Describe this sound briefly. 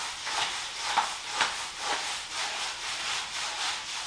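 Trowel rubbing and scraping render across a wall in quick repeated strokes.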